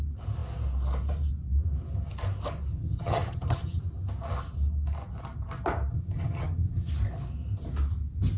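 A Tangle Teezer detangling brush drawn through long hair, in repeated, uneven brushing strokes. The sharpest stroke comes about six seconds in, over a low steady rumble.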